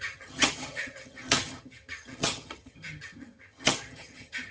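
Kitchen knife chopping through a hard raw carrot onto a plastic cutting board: about five sharp knocks, roughly a second apart.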